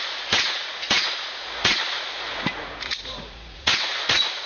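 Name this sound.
gunshots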